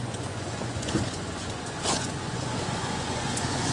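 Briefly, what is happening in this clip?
A steady low mechanical hum, with a few sharp clicks and rustles as a small cardboard box is opened by hand.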